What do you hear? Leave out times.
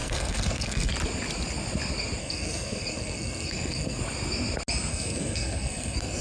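Steady high-pitched chorus of jungle insects chirring without a break.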